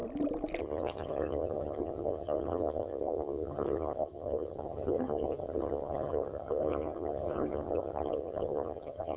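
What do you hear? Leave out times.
Muffled underwater wash of a swimmer's strokes and kicks moving the water, heard through a submerged camera's microphone as a steady gurgling rush.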